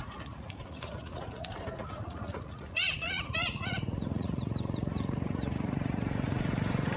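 A quick run of four loud, high chirping calls about two and a half seconds in, followed by a few fainter high chirps. Then a low engine hum builds and grows steadily louder as a motor vehicle approaches.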